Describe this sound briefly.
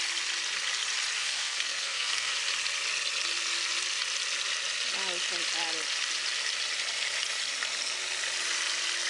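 Whole fish sizzling in very hot oil in a pot: a steady, even frying hiss.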